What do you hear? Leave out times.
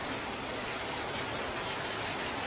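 Heavy rain falling in a steady, even downpour, with no thunder.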